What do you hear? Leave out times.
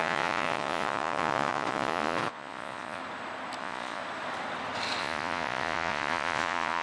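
Scania 164 580's V8 diesel running through a Zotos straight-pipe exhaust as the truck drives past, a steady, even-pitched engine drone.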